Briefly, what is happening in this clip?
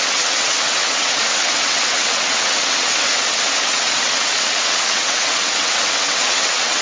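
Canal water spilling over and through closed wooden lock gates and crashing into churning white water below: a steady rushing noise.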